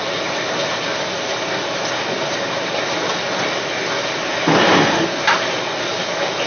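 Paper towel rubbing petroleum jelly along a balsa-stick frame: faint light handling ticks, then a brief louder rustle just before four and a half seconds in and a sharp click just after, over a steady background hiss.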